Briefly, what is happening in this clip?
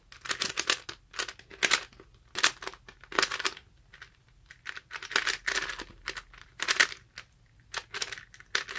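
LEGO-brick 3x3 puzzle cube being turned fast during a speedsolve: bursts of rapid plastic clicking and clacking as the layers turn, broken by short pauses.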